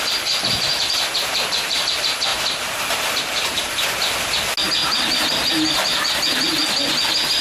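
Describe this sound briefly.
Common tailorbird calling.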